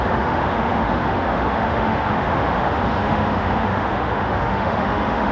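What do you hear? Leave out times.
Steady city road traffic: a continuous wash of tyre and engine noise from passing vehicles, with low engine hum swelling and fading as heavier vehicles go by.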